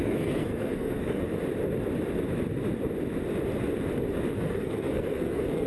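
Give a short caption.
Strong mountain wind buffeting a GoPro HD helmet camera's microphone: a loud, steady rumble.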